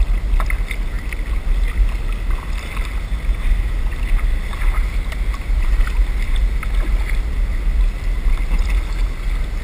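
Kayak paddling heard faintly through a sealed camera housing: small irregular drips and light water ticks over a steady low rumble.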